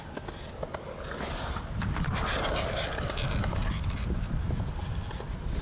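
Skateboard wheels rolling over a concrete skatepark, a low rumble that grows louder about one and a half seconds in as the rider passes close, with a few sharp clacks from the board at that moment.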